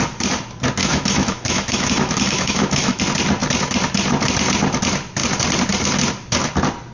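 Olivetti Lettera 82 portable typewriter typed at a brisk pace: a quick run of sharp key and typebar clacks, several a second, thinning to a few strokes near the end.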